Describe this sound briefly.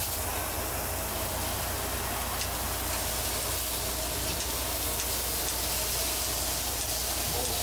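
Chicken pieces and sausages sizzling steadily on a hot flat-top griddle, a constant frying hiss.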